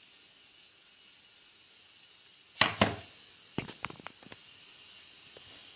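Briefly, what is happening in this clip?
Steady hiss.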